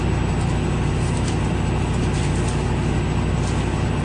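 Steady background hum and hiss, with a few faint ticks.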